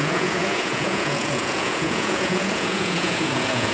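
Several stunt motorcycles' engines running at speed round the vertical wooden wall of a Well of Death, a loud, continuous din whose pitch wavers up and down as the bikes circle.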